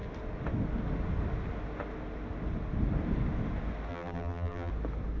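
Ram ProMaster camper van creeping along a rough dirt road: a steady low rumble of engine and tyres, with a few faint knocks and rattles.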